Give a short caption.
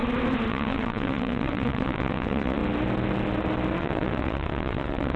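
Radio-controlled model airplane's motor and propeller running continuously, the pitch of its drone rising and falling as the throttle changes, over a steady rushing noise.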